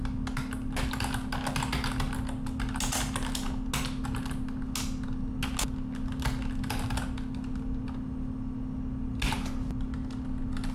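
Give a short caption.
Typing on a computer keyboard: irregular keystroke clicks.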